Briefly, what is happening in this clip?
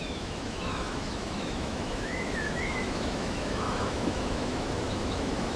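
Outdoor ambience: a steady hiss of background noise with scattered bird chirps.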